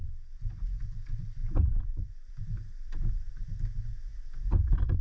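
Uneven low rumble of wind and water around a small fishing boat at sea, with a few sharper knocks.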